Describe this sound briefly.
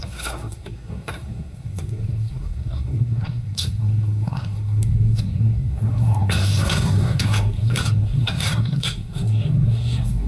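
Close-miked eating of instant noodles: strands slurped and chewed.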